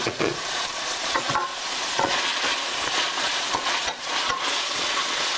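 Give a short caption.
Sliced marinated beef frying in hot oil in a stainless steel pan: a steady sizzle that starts suddenly as the meat goes in, with a wooden spatula stirring and scraping through the meat.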